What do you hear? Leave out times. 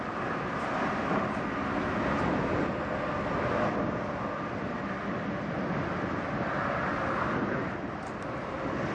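Diesel semi-truck engines idling, a steady mechanical running with faint humming tones.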